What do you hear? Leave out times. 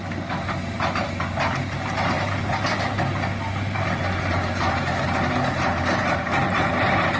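Hitachi Zaxis 210F excavator's diesel engine running steadily at a low hum.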